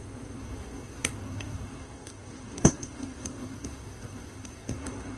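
Scattered small clicks and taps of watchmaker's tools on a watch movement and the bench, with one sharper knock about two and a half seconds in.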